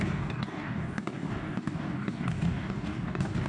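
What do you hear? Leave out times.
A daytime barrage of fireworks and firecrackers: many rapid, overlapping bangs and sharp cracks merging into a continuous, loud rumble.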